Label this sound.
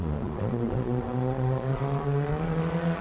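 race car engine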